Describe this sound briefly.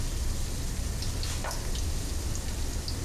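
Spinach fritters frying in hot oil in a pan: a steady sizzle with scattered small pops and crackles.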